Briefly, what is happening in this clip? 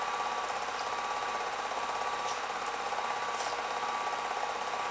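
8mm film projector running: a steady mechanical whirr with a fast, even rattle and a constant hum.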